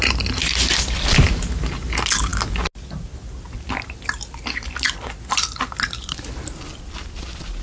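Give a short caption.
Close-miked eating sounds: chewing a mouthful of Korean rice cake, with frequent clicks over a low steady hum.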